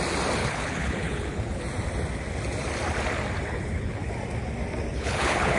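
Small Chesapeake Bay waves washing in at the water's edge, swelling a few times with the strongest surge near the end, over a steady low rumble of wind buffeting the microphone.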